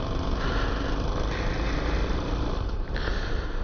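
Small Chinese motorcycle's engine running at low speed while being ridden, still cold, under a steady rush of wind and road noise that shifts about three seconds in.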